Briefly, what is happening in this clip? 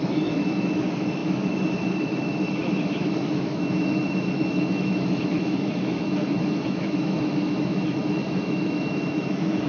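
Boeing 737-500's CFM56-3 turbofan running steadily at climb power after takeoff, heard inside the cabin beside the wing: a deep, even rumble with a thin steady high whine from the fan.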